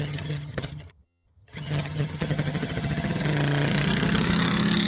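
Engine starting and revving: a short burst of engine sound, a brief pause, then the engine runs and revs up, its pitch rising, before easing back down near the end.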